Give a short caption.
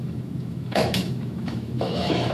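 Scissors snipping the edge of a thin plastic stormtrooper shin piece in a few sharp cuts.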